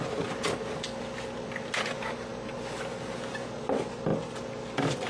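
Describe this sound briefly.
Scattered short clicks and taps of a plastic tone probe, a carry pouch and packaging being picked up and set down on a tabletop, over a faint steady hum.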